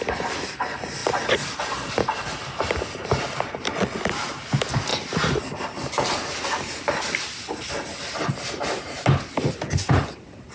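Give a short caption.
Pencil scratching faintly on paper as wavy lines are drawn, with a few light taps and knocks against the table.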